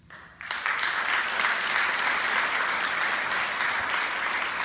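The last chord of the orchestra and choir fades out. Audience applause breaks out about half a second in and carries on steadily.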